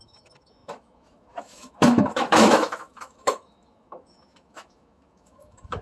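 Workshop handling noise of wood and metal hardware: scattered clicks and knocks, with a loud rattling clatter lasting about a second, some one and a half seconds in.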